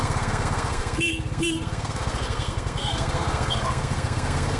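Motorcycle engine running at low speed with a steady low pulsing exhaust. A horn gives two short beeps about a second in.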